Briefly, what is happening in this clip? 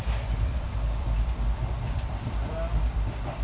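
Moving passenger train running, a steady low rumble heard from inside the carriage at the window.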